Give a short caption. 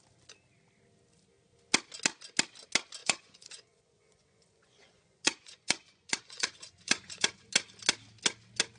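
A dog snapping its jaws at the jet from a step-on dog water fountain.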